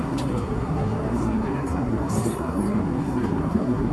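Steady low roar of an Airbus A350's cabin in cruise: engine and airflow noise heard from inside the cabin.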